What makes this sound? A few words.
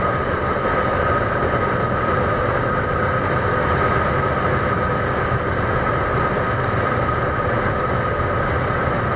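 engine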